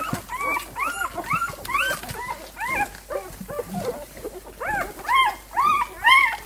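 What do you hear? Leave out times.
A litter of six-day-old puppies squeaking and whimpering as they nurse.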